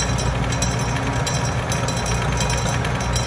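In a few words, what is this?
lathe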